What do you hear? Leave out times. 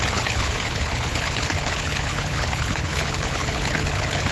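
Steady rain falling, with many close drops ticking and pattering.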